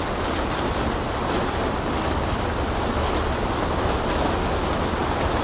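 Steady rain on city streets: a constant hiss over a low rumble, with a few faint ticks of drops now and then.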